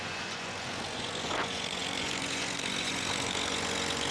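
Tuk-tuk's small engine running steadily as it drives through traffic, heard from the open passenger cab, with one short sharp knock about one and a half seconds in.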